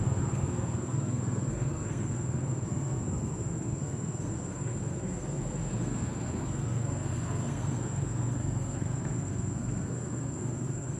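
Insects droning steadily at one unbroken high pitch, over a low steady rumble and hiss.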